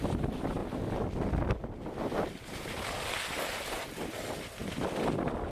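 Wind buffeting the camera microphone while skiing downhill, with the rushing hiss of skis sliding over packed snow.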